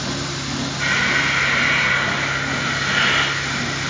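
A goat tearing and crumpling paper with her teeth: rustling and ripping, louder from about a second in, with a short sharp rip near the end.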